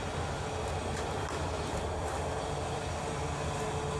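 Two sharp slaps about a third of a second apart, the second the louder: a hand smacking the kicking foot during a jumping spin kick. Steady outdoor background noise runs underneath.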